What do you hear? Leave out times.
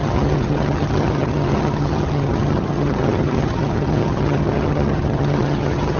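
An Arun-class lifeboat's twin diesel engines running loud and steady under way, with a rushing hiss over them that swells a few times.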